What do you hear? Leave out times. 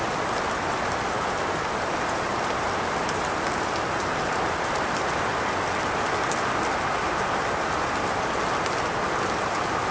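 Light drizzling rain falling steadily with no wind: an even soft hiss with scattered faint ticks of single drops.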